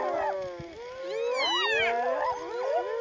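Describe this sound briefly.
Spotted hyenas calling all together as they mob lions on a kill. Many overlapping whoops and whines swoop up and down in pitch.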